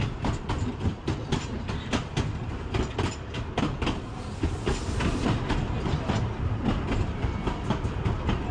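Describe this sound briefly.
Narrow-gauge railway carriage rolling along, its wheels clicking and clattering irregularly over the rail joints above a continuous low rumble.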